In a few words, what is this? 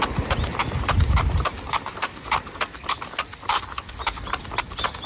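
dog footsteps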